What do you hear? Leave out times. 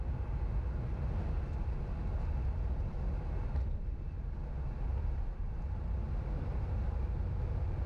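Steady low rumble of road and engine noise heard inside a vehicle's cabin while driving at freeway speed.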